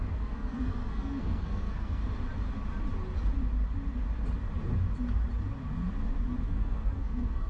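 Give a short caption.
A vehicle driving on city streets: a steady low rumble of engine and road noise.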